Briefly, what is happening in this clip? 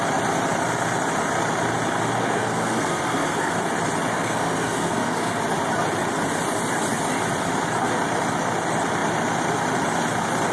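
Fire engines running at a fire scene.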